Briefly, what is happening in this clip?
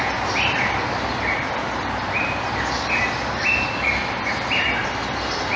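Common (Egyptian) bulbul calling: short, clear notes in quick little groups, repeated over and over, over a steady background hum.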